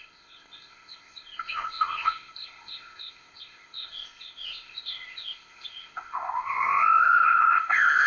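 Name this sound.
rooster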